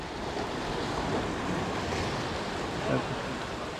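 Ocean surf washing against the rocks of a jetty: a steady rush of water that swells a little between about one and two seconds in.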